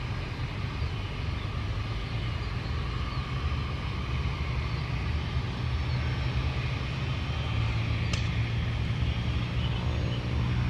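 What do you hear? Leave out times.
Twin-engine Airbus A320-family airliner's jet engines running as it rolls along the runway, a steady low rumble.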